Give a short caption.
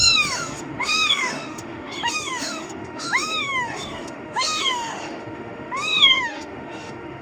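A litter of very young kittens mewing.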